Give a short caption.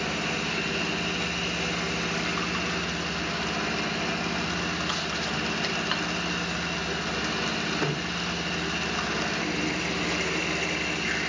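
Clausing vertical milling machine running steadily, its spindle turning a 9/32 drill bit into an aluminum ring: a steady motor hum with a high whine and a few faint ticks.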